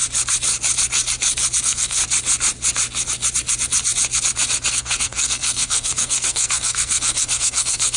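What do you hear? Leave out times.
Toothbrush scrubbing lead and carbon fouling off a rimfire suppressor part, a fast back-and-forth rasping scrape.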